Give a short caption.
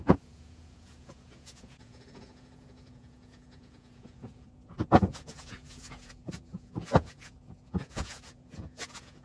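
Wooden mallet driving a dowel into a draw-bored mortise-and-tenon joint.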